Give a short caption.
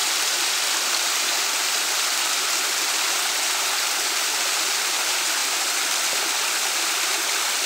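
A small creek waterfall cascading over stepped rock ledges, with a steady sound of splashing, flowing water.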